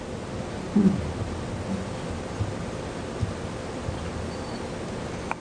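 A pause in talk: steady hiss of room tone and microphone noise from the meeting's sound system. A brief faint low sound comes about a second in, and a click shortly before the end, after which the hiss drops away.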